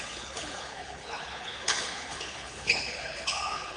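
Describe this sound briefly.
Badminton rackets striking a shuttlecock in an irregular series of sharp clicks, with short squeaks of court shoes on the wooden floor, echoing in a large sports hall.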